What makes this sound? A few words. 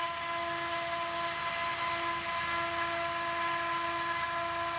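diesel locomotive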